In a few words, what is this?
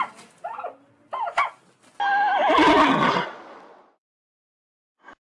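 chick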